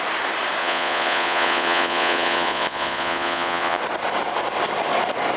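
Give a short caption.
V/Line N class diesel-electric locomotive passing close by at low speed, making a steady running noise that swells slightly as it draws alongside.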